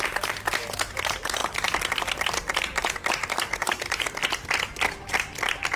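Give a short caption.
A small group of people clapping by hand, many quick overlapping claps.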